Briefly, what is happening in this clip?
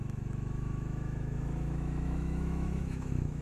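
Royal Enfield Classic 350's single-cylinder engine pulling uphill under load.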